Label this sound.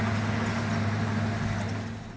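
engine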